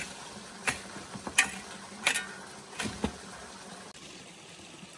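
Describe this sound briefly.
A long-handled hoe chopping into weedy soil.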